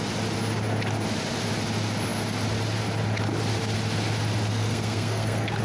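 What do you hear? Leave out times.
Steady engine drone from the concrete-pouring machinery.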